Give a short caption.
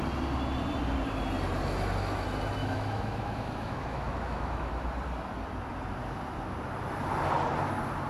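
Road traffic on a city street: cars passing one after another over a steady low rumble, each swelling and fading.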